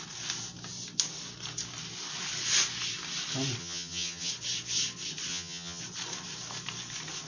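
Rubbing and scraping of a flat edge and hands over adhesive contact paper as it is smoothed onto a glass table top, in repeated back-and-forth strokes.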